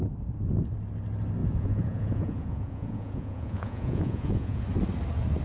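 Chevrolet snowplow pickup truck's engine running, a steady low hum, with wind gusting on the microphone.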